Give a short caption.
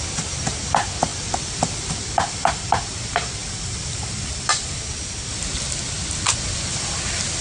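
Knife chopping raw pork into mince on a wooden board.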